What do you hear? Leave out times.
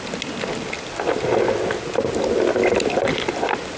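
Water noise picked up by an underwater camera.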